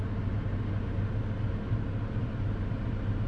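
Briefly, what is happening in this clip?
John Deere tractor's diesel engine running steadily, a constant low hum with no change in speed.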